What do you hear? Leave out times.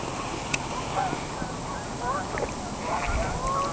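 A flock of geese honking, many short overlapping calls, faint.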